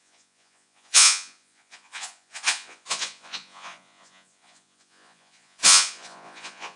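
Staple gun fired twice, about five seconds apart, each shot a loud, sharp snap. Smaller clicks fall between the shots, and a short sharp click comes at the very end.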